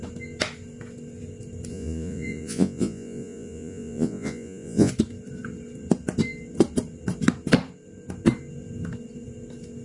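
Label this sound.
utensils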